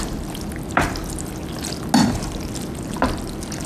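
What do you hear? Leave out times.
Eating utensils clinking against a bowl as noodle soup is stirred to mix in the seasoning.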